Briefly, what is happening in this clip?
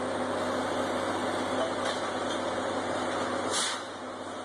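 Drilling rig's engines running steadily.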